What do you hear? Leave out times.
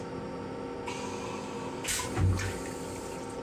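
An M7 railcar toilet's flush mechanism finishing its cycle.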